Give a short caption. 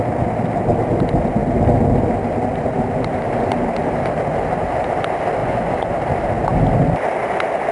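Steady rain falling during a night thunderstorm, with scattered drops ticking nearby.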